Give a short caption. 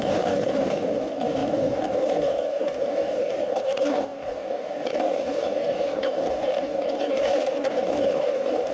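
Sector 9 skateboard wheels rolling over rough, cracked asphalt: a steady rolling rumble with scattered clicks as the wheels cross cracks. The sound dips briefly a few times.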